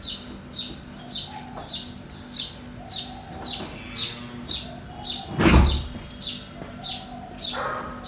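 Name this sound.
diesel engine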